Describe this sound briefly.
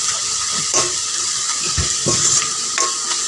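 Sliced onions, chillies and turmeric sizzling in hot oil in a metal wok, stirred with a metal spoon that scrapes and clinks against the pan.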